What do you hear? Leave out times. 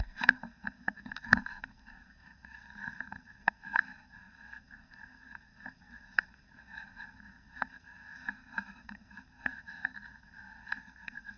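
Hands hauling a wet fishing net out of the sea: a steady muffled sloshing of water, broken by scattered sharp clicks and knocks.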